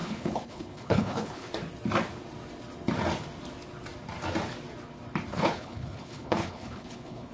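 Steel hand trowel scraping and working wet concrete on a floor being poured, in repeated short strokes, one or two a second.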